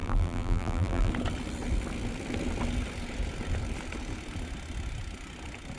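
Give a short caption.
Mountain bike riding fast down a dirt trail: wind rumbling on the microphone and tyres rolling over the ground, with scattered sharp knocks and rattles as the bike hits bumps.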